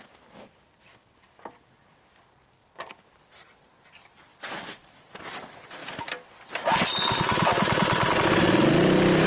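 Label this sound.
small engine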